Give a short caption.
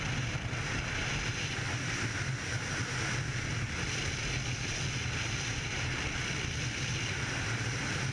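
Freefall wind rushing over a helmet-mounted camera's microphone during a skydive: a loud, steady, unbroken rush with a low rumble beneath it.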